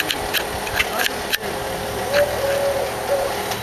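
Four sharp clicks in the first second and a half over faint outdoor background, with a faint wavering tone in the second half; the sound cuts off just before the end.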